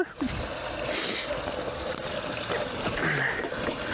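Water running and trickling, with a few light clicks and knocks scattered through.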